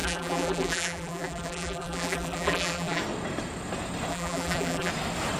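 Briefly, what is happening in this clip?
Freight cars (covered hoppers and tank cars) rolling past close by.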